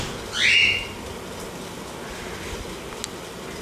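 Pen writing on paper: one short scratchy stroke rising in pitch about half a second in, and a faint click near three seconds in, over low room hiss.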